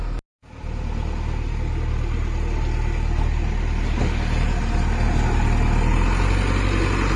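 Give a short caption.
JCB 3DX backhoe loader's diesel engine running steadily at idle.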